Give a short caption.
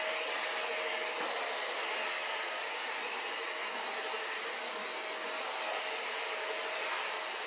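Shark Duo Slim upright vacuum running steadily on a hardwood floor: a rushing hiss of air with a steady motor whine.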